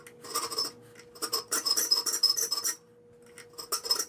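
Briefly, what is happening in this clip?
A checkering file rasping back and forth across the spine of a 1095 steel knife blade held in a vise, cutting thumb jimping.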